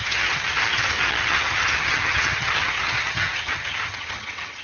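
Audience applause at the close of a talk, a dense steady clapping that cuts off suddenly near the end.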